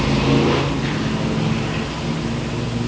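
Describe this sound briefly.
A woman imitating a motorcycle engine with her voice.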